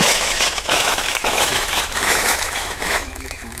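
Fresh green leaves crinkling and rustling in the hands as they are folded and pressed into a packet, with many small irregular crackles.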